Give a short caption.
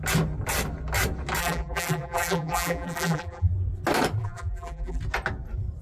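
Ratchet tool clicking in long, quick runs as screws are undone from a washing machine's tub front.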